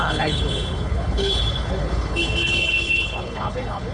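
Steady rumble of street traffic and background voices, broken by several short, high-pitched toots, the longest near the end.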